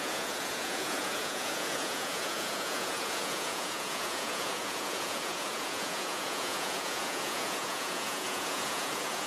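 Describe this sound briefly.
Mountain stream and cascade rushing close by: a loud, steady wash of water over rocks and a concrete spillway.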